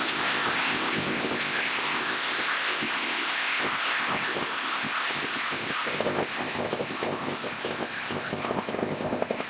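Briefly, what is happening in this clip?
Miniature live-steam locomotive hauling a riding train along the track: a steady clatter of wheels on rails mixed with the engine's running and wind on the microphone.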